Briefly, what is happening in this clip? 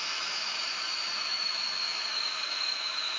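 Homemade potassium chlorate rocket fuel burning in a slightly constricted container with a 3/16-inch hole, a loud steady hiss of the escaping jet.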